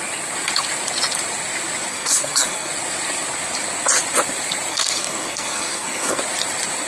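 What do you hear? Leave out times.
Cooked snails being sucked out of their shells by mouth.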